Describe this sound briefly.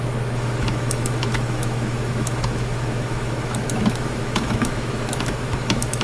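Computer keyboard keys clicking at irregular intervals as shortcuts are pressed, over a steady low hum.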